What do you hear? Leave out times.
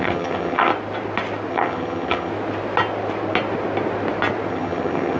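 Footsteps on a wooden rooftop plank walkway.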